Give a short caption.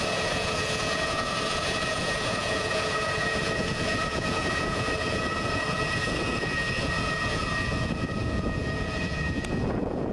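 Airbus A320neo's CFM LEAP-1A turbofan engines running at taxi power as the airliner rolls past and turns onto the runway: a steady whine of several held tones over a broad rush.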